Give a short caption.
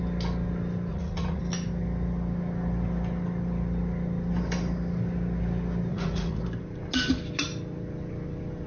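Sharp metallic clicks and clinks as a motorcycle's chrome headlamp rim, reflector and glass bulb are handled, over a steady low hum.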